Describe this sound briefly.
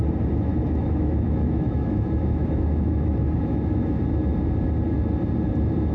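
Airbus A320 airliner at takeoff thrust, heard from inside the cabin.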